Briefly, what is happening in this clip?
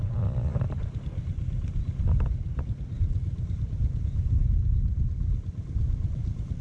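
Wind buffeting an outdoor microphone: a steady, fluctuating low rumble.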